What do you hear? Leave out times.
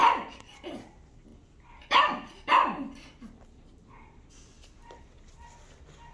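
A dog barking again and again in single and double barks.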